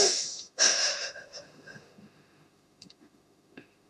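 A person's noisy breaths close to the microphone: two loud, hissy breaths in the first second and a half. A couple of faint clicks follow near the end.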